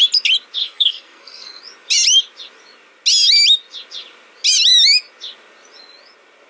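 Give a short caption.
Goldfinch singing.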